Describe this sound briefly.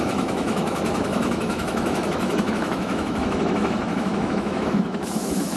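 Miniature ride-on railway train running along its track, heard from a riding car: a steady rumble of wheels on rail with a quick clatter of clicks.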